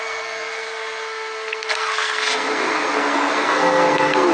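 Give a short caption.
Radio-controlled model airplane's motor and propeller whining steadily overhead.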